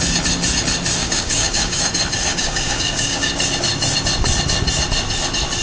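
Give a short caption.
Antique Haynes model stationary steam engine, single horizontal cylinder of 2-inch bore and 2½-inch stroke, running fast and smoothly with rapid, even exhaust beats.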